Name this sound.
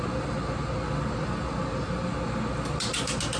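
makeup tube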